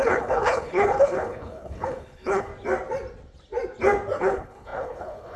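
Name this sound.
dog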